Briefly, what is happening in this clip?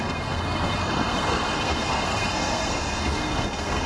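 Wind and traffic noise.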